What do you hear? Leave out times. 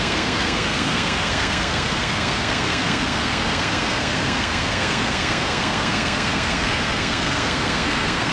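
Steady, loud rush of airflow over a camera mounted on an aircraft's wing in flight, an unbroken roar heaviest in the low end.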